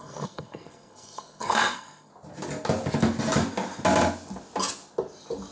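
Kitchenware knocking and clattering against a stainless steel sink as a plastic bowl and a cutting board are set out: two sharp knocks about two and four seconds in, with rattling between them and a few lighter knocks near the end.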